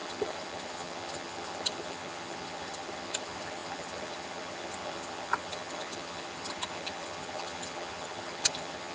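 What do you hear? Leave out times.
Underwater ambience picked up by a camera in its waterproof housing.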